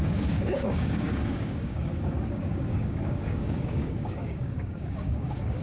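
A steady low rumble, with a faint tap about a second in.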